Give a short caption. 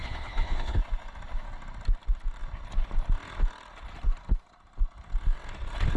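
Piaggio Ciao moped with Polini parts, its small two-stroke single-cylinder engine running under way, with frequent sharp knocks and thumps from jolts over the rough dirt track.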